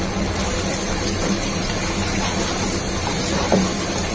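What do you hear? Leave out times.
Eggs frying in hot oil in a nonstick wok: a steady, quiet sizzle, with a plastic slotted spatula lightly scraping as it breaks up and stirs the eggs.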